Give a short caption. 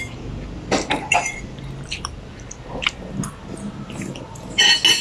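A child eating black bean noodles with a fork: chewing and slurping.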